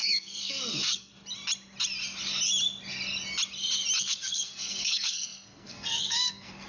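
Rainbow lorikeets screeching and chattering: many short, shrill calls in quick succession.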